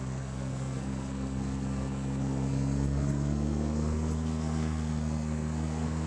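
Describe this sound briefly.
Flooded river rushing and churning, a steady noise of fast water.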